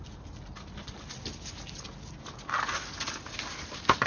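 Border collie puppies scuffling and play-fighting in dry leaves on paving: a run of crackles and rustles from paws and leaves, getting busier and louder about three seconds in.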